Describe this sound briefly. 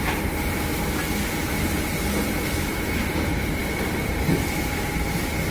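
Steady machine hum and rushing noise with a faint, constant high whine: the running background machinery of a commercial kitchen.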